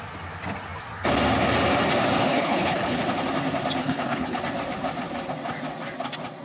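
Engine running steadily and loudly; about a second in it turns suddenly louder and fuller, then runs on evenly until it cuts off.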